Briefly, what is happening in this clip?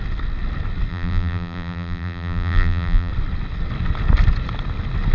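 Rigid 29er mountain bike ridden over a loose gravel road: wind buffeting the microphone over a rumble of tyres on stones, with frequent small knocks and rattles from the bike.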